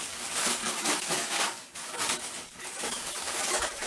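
Bagged ice being emptied into a bathtub of water: a dense, continuous clatter of ice cubes spilling out and splashing into the water, with the plastic ice bag rustling.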